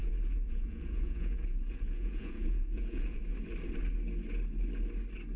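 XCitor paramotor trike rolling over rough grass during the landing rollout: its engine runs low under a heavy rumble of wind on the microphone, with rattles and knocks from the wheels and frame jolting over bumpy ground.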